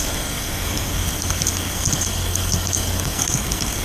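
Typing on a computer keyboard: irregular keystroke clicks at a moderate pace, with one sharper key strike about three and a half seconds in.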